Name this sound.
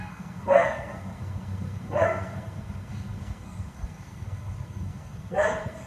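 dog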